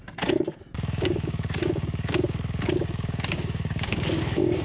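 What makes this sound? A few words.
ATV engine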